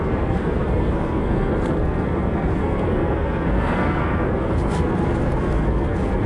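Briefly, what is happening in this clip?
Steady road and engine noise inside a car cruising on a highway. It swells briefly a few times.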